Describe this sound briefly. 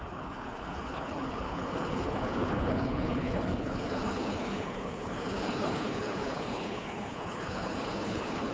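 A PKP EP07 electric locomotive and its passenger coaches rolling past on the near track.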